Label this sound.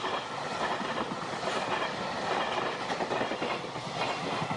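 freight train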